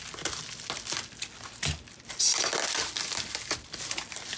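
Packaging being unwrapped by hand: scattered crinkles and crackles, with a denser, louder burst of crinkling lasting about half a second, about two and a half seconds in.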